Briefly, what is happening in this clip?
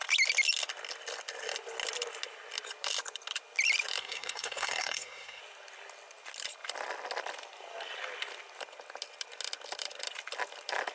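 A cloth scrubbing and wiping dried watercolor paint out of a vintage Pelikan 66/12 metal paint tin, in irregular short strokes with squeaks of cloth on metal.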